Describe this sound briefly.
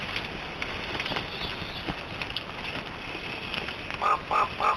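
Griffon vultures calling.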